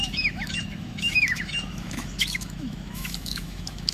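A series of short falling bird chirps about half a second in, with faint squeaky calls and scattered light clicks over a steady low background. Near the end comes a short wavering high-pitched call.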